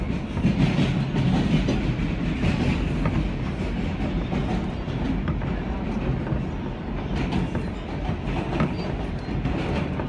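An R160B subway car running along the track, heard from inside: a steady rumble of wheels on rail, a little louder in the first couple of seconds, with occasional faint clicks.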